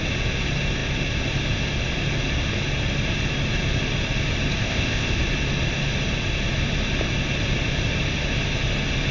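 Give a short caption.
Helicopter in cruise flight heard from inside the cabin: a loud, steady drone of engine and rotor, with a constant low hum under a higher hiss, unchanging throughout.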